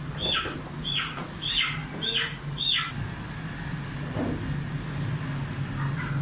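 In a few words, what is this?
bird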